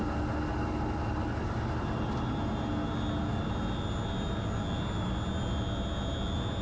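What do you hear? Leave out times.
Loud, steady drone of the CRRC Ziyang SDA1 locomotive's running 20-cylinder MTU 20V4000 diesel prime mover, heard from inside the engine compartment.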